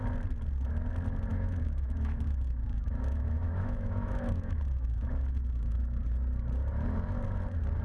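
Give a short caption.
ATV engine running as the quad is ridden, its pitch rising and falling repeatedly with the throttle over a heavy low rumble.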